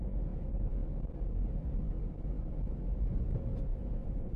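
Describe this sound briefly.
Steady low rumble of a truck's engine and road noise, heard from inside the cab while it drives along the highway.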